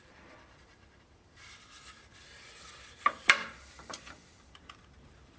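Hands rubbing and handling small wooden scabbard-core pieces on a workbench, with two sharp clicks about a third of a second apart a little before the middle, as the pieces are set together.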